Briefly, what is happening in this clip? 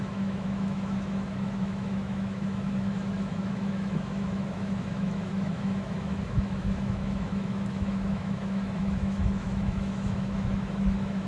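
A steady low electrical hum over a constant background noise, like a running appliance or fan.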